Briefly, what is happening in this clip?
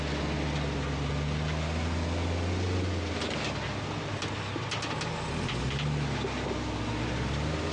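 Off-road truck engines running at low speed, the pitch rising and falling as the throttle is worked.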